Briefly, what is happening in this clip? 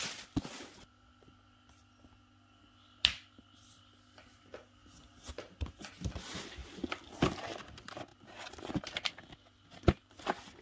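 Packaging being torn open and crinkled by hand, with scattered clicks and taps.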